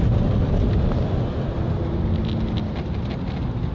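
Open tour cart rolling along the pavement: a steady rush of tyre and wind noise that grows gradually quieter as the cart slows to pull over.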